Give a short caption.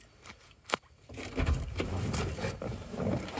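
Handling noises in a van's cab.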